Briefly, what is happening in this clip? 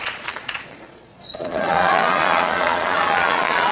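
Studio audience applause fading out.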